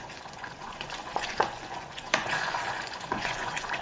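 A spoon stirring a thick simmering stew in a metal skillet: soft wet sloshing of the sauce, with a few light clicks of the spoon on the pan, the loudest about two and a half seconds in.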